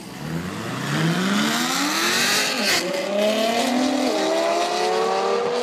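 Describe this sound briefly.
Two high-performance cars in a roll race at full throttle side by side, their engines rising in pitch and growing louder as they approach.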